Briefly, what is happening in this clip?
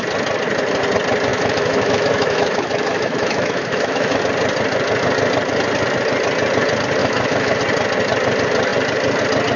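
McCormick-Deering W-30 tractor's four-cylinder engine idling steadily.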